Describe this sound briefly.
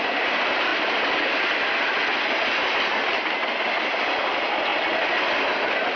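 Freight cars rolling past at close range: steel wheels running on the rails and car bodies rattling, making a loud, steady noise that goes on without a break.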